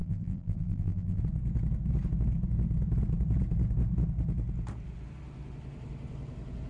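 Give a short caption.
Several sports and classic car engines running and revving as the cars pull away one after another.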